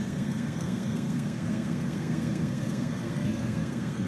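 Steady low hum of aquarium filter pumps circulating water through the tank.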